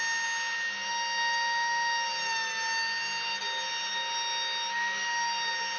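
DeWalt compact trim router running at full speed, a steady high whine with a rasping cutting noise as the bit trims the edge of glued-up plywood layers flush and clears glue residue. The pitch sags slightly about two and a half seconds in as the bit takes load.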